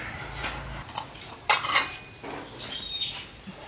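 A metal spoon clinking and scraping against a metal pan and china plates as food is dished up, in a few separate knocks, the loudest a little under two seconds in. Birds chirp in the background from about three seconds in.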